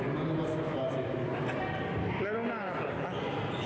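Speech: a man talking into a handheld microphone.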